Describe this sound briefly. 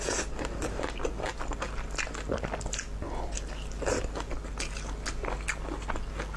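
Close-miked eating sounds from a bowl of rice-noodle soup: wet chewing with crisp crunches, broken by several louder slurps of noodles and broth.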